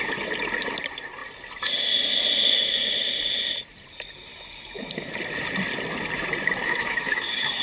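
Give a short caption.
Scuba diver breathing through a regulator underwater: a short hiss on each inhale.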